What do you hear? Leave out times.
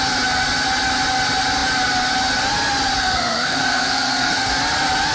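Small FPV quadcopter's brushless motors and propellers giving a steady high whine, heard from the camera on board.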